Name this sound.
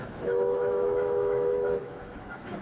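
steam whistle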